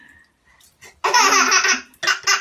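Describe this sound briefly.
A baby laughing.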